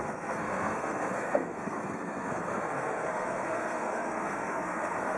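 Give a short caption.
Large farm tractor's diesel engine running steadily under heavy load as it hauls a multi-axle hooklift trailer through deep mud.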